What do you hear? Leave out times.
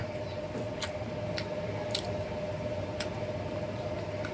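Close-miked eating with the hands: chewing and wet mouth clicks, and fingers mixing rice on a steel plate, heard as scattered short, sharp clicks over a steady hum.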